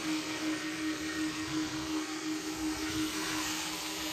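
Vacuum cleaner running steadily while a car's interior is cleaned out: a constant hum under a steady rush of air.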